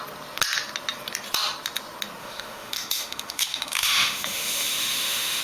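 Aluminium soda can's pull tab clicked over and over by a fingertip, a quick run of sharp clicks. Then the tab cracks the can open and the carbonated drink hisses steadily for about two seconds before cutting off.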